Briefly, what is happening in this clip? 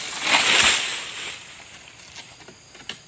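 Long-pole palm harvesting sickle (egrek) working among oil palm fronds.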